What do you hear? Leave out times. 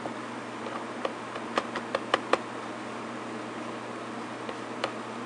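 Scattered sharp clicks of a computer keyboard and mouse over a steady hiss.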